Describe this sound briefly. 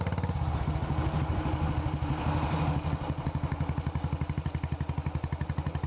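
Royal Enfield single-cylinder motorcycle engine running under way with a rapid, even exhaust beat, heard from the saddle.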